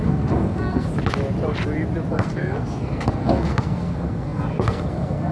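Basketball bouncing on an outdoor asphalt court: a handful of sharp, irregularly spaced bounces, two of them close together near the end, with faint voices in the background.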